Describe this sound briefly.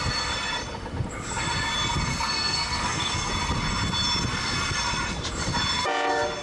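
CBH grain train of hopper wagons rolling round a curve, its wheels squealing in high, steady tones that come and go, over the rumble and clatter of the wagons.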